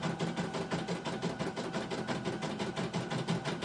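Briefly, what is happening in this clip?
CNY E900 computerised embroidery machine stitching a design at a steady speed.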